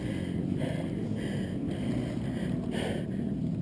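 Off-road dirt bike engine revving steadily while its rear tyre spins in deep mud and sprays it: the bike is bogged down without traction.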